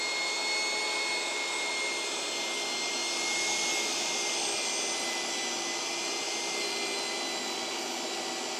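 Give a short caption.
Portable table saw running with a steady high motor whine while it cuts bridle-joint slots in alder stock fed upright on a fence-riding jig.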